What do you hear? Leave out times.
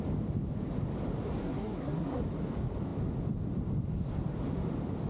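Breaking surf and foaming wash in shallow sea water, with strong wind buffeting the microphone as a heavy low rumble underneath.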